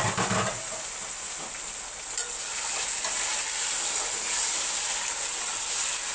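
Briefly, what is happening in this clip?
Raw chicken pieces sizzling in hot ghee in a large aluminium pot, with a steady hiss.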